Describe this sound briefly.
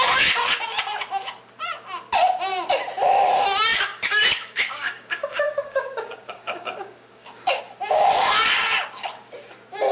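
A baby laughing in repeated fits, breaking off briefly between them.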